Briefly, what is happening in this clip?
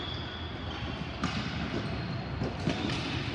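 Ball hockey play: scattered sharp knocks of sticks and the hard plastic ball on the sport-court floor and boards.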